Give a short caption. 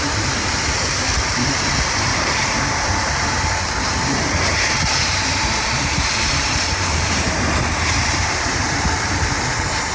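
Carpet-cleaning extraction wand spraying hot water and vacuuming it back up from the carpet: a steady rushing hiss of suction and spray with a thin whistling tone running through it.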